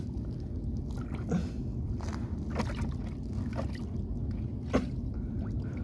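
A wooden stick pushed and worked in shallow water and mud at a pond's edge: faint sloshing and squelching, with a few sharp clicks, the loudest about four and a half seconds in.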